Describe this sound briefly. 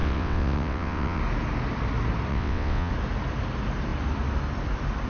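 Street traffic noise.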